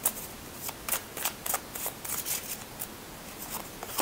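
A tarot deck being shuffled by hand: a faint, irregular run of soft clicks as the cards slide and tap against each other.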